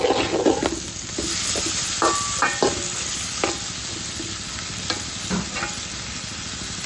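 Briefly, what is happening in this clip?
Petai beans and onions sizzling in a wok.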